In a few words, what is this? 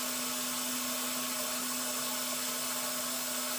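milling machine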